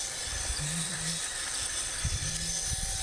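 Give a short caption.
Steady high chirring of night insects over a grassy field.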